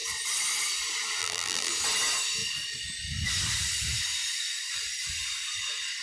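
Amtrak California Zephyr's Superliner passenger cars rolling past and away as the train departs: a steady hiss of steel wheels on rail, with low rumbles about halfway through and again near the end.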